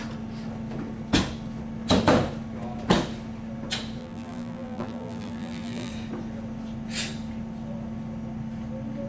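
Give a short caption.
Martial-arts kicks slapping against hand-held paddle targets: about a dozen sharp, irregularly spaced strikes, some in quick pairs.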